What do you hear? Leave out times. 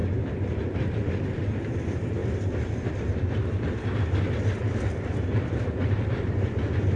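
A recording of a running train played from a vinyl record on a turntable.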